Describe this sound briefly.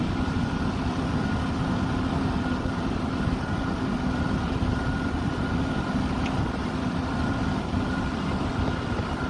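Diesel engine of a CIFA K48 truck-mounted concrete boom pump running steadily to drive the hydraulics while the boom unfolds and rises, a steady low hum with a fainter higher tone over it.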